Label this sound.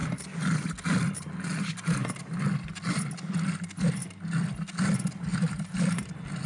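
butter churn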